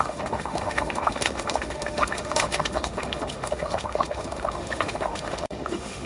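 Thick balbacua stew simmering in a wok, its bubbles popping in many small, irregular clicks, while canned beans are tipped from the can into the sauce.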